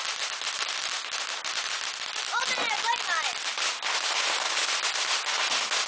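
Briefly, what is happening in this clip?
Firecrackers going off in a continuous, dense run of sharp cracks.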